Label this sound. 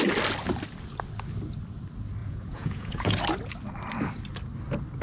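fish splash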